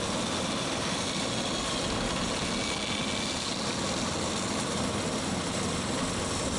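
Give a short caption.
Small single-cylinder gasoline engine on a homemade bandsaw mill running steadily.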